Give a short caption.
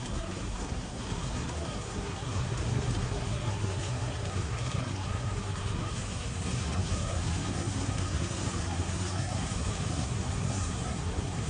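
Two KiwiRail diesel-electric freight locomotives working hard with a train of container wagons: a steady, deep engine drone heard from a vehicle driving alongside, mixed with its road noise.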